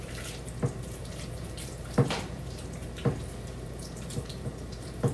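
Utensil stirring partly melted chocolate chips and butter in a mixing bowl, quiet apart from a few faint clicks as it knocks against the bowl.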